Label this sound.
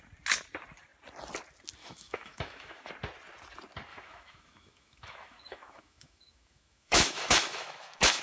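rifle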